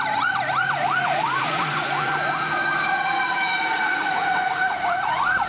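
Fire truck sirens sounding together as a convoy passes: a slow rising-and-falling wail, a fast yelp warbling about three times a second, and a steady high tone, over a low diesel engine rumble.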